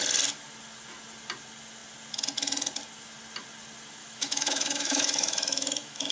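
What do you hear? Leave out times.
Wood lathe turning a madrone bowl while a scraper shear-scrapes the outside.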